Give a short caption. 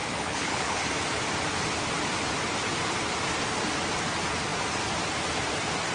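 Heavy rain falling steadily, a dense even hiss.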